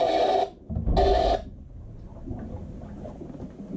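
VHF marine radio speaker: an incoming transmission breaking up into two short bursts of garbled noise within the first second and a half, then cutting out to a low background with faint clicks. The signal is too weak to make out.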